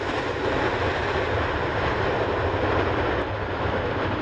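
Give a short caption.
MD-83 airliner's tail-mounted Pratt & Whitney JT8D turbofans running loud during the landing roll-out, with the thrust reversers deployed to slow the jet.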